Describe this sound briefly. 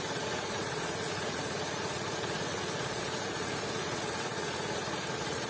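8 hp Jiangdong single-cylinder diesel engine running steadily, driving a belt-driven coffee huller.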